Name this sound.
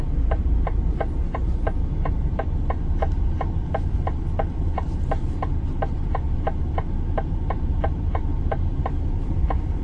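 turn signal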